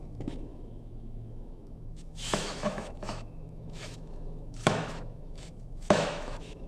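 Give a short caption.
Rustling plastic sheet and scraping as fermented rice mash is scooped into a plastic bucket.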